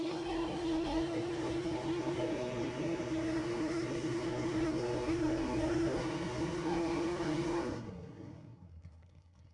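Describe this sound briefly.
Mini modified pulling tractor's engine at full throttle under load as it pulls the sled.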